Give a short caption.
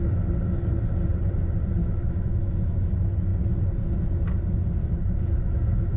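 Heavy truck driving at a steady speed on a snowy road: a constant low engine drone and road rumble that holds the same pitch and level throughout.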